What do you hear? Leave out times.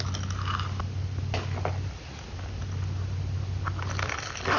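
Hands handling plastic slime containers and tipping glitter, sequins and small pieces onto slime: a few sharp crunches and crinkles.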